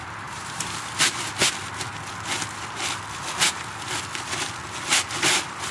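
Woven plastic sack crinkling and dry hay rustling as the bag is pulled up off a tightly packed hay bale, with several sharp crackles over a steady background hiss.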